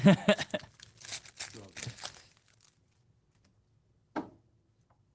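Foil wrapper of a Panini Select basketball trading-card pack being torn open and crinkled by hand for about three seconds, with a brief voice mixed in; one short sound follows later.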